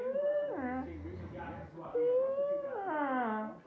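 A voice howling twice: two long calls, each held on one pitch and then sliding down at the end.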